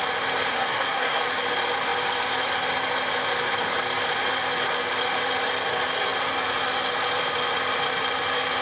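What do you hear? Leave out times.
Wood lathe motor running with a steady whine as a turned wooden sofa leg spins against folded sandpaper, which adds a hiss.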